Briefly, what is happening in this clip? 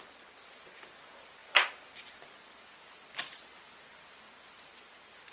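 Scattered clicks and clinks of small valve-cover bolt spacers and seals being handled on a workbench.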